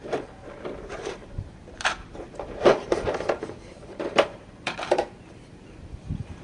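Hands handling the figure's packaging and parts: irregular clicks, light knocks and short rustles, starting about half a second in and mostly stopping around five and a half seconds in.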